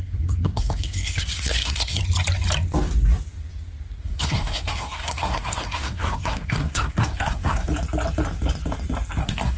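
Cola poured from a plastic bottle into a stainless steel cup, splashing and fizzing as a dense crackle in the second half. An earlier burst of the same kind of sound ends in a single thump about three seconds in.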